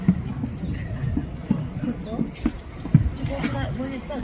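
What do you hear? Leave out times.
Small birds giving short, high, thin calls now and then, over a low murmur of voices.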